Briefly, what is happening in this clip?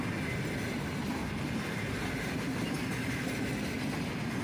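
Container flatcars of a freight train rolling past at speed, a steady loud rumble and clatter of steel wheels on the rails with a faint wavering squeal.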